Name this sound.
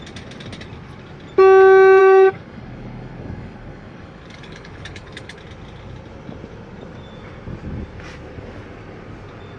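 car horn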